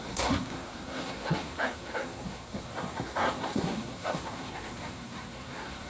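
A puppy and a larger dog play-wrestling: panting and short, irregular dog noises. A sharp sound about half a second in is the loudest.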